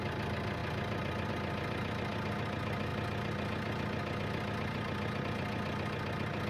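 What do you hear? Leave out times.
David Brown 990 tractor's four-cylinder diesel engine running steadily just after starting, on its freshly rebuilt injector pump.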